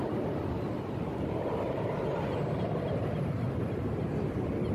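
Distant aircraft engine noise overhead: a steady, low rumble.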